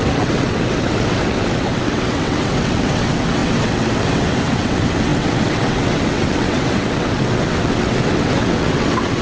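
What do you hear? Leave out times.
Rushing whitewater of river rapids and a waterfall: a loud, steady rush of water.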